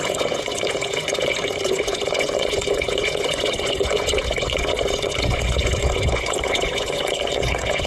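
Small electric garden fountain running on its high pump setting: a steady stream of water pouring from the faux hand-pump spout and splashing into the half-filled upper barrel bucket. The bucket has not yet spilled over into the lower basin.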